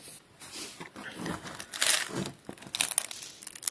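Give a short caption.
Hand work on bicycle front hub parts: a long stretch of scraping and rubbing with scattered clicks.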